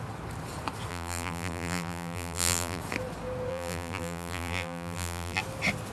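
Yorkshire terrier puppy chewing and mouthing a toy, with faint soft whimpers and short chewing clicks. A brief scuffling burst comes about a third of the way in, and a few sharper little sounds come near the end.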